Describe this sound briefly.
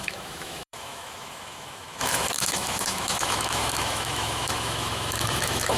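Car tyre rolling over and crushing plastic toys one after another, including a liquid-filled bubble wand and a toy radio-control transmitter.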